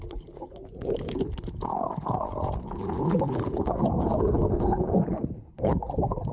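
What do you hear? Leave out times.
A spearfisher grunting underwater to draw in gag grouper: a long run of low, wavering groans, muffled by the water.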